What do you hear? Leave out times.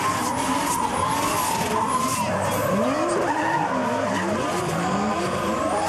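Drift cars sliding in tandem: engines revving up and down again and again as the throttle is worked, over the hiss and squeal of tyres spinning and sliding sideways on asphalt.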